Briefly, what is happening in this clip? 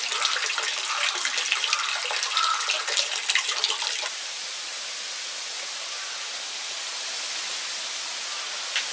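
Water gushing from a bronze dragon-head spout and splashing into a basin, a dense splashing with many small drips.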